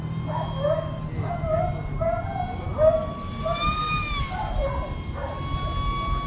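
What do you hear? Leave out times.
Electric ducted fan of a UMX F-16 micro RC jet whining in flight.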